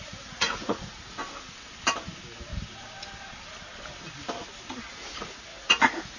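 Stainless steel plates clinking and scraping as rice is mixed and eaten by hand: a scatter of sharp, short clinks over a faint hiss, with the loudest pair about five and a half seconds in.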